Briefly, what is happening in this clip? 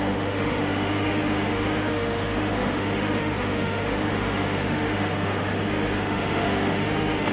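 John Deere 1-series compact tractor's three-cylinder diesel engine running at a steady pace as the tractor drives, heard close from the operator's seat.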